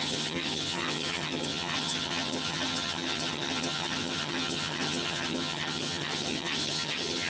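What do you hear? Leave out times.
Old single-cylinder slow-speed diesel engine running steadily with an even, regular knocking beat, driving a flour mill by belt.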